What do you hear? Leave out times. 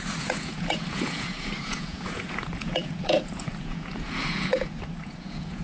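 Scattered small clicks and knocks from handling camping gear and the camera, about half a dozen, some with a short ring, over a faint rustle.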